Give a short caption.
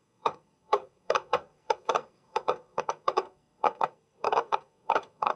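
Hand-cranked mutoscope flipping its reel of Polaroid photo cards.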